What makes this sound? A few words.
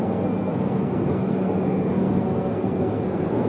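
airplane engine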